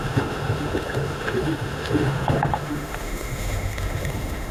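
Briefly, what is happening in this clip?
Underwater, a scuba regulator's exhaled bubbles rush out in two bursts.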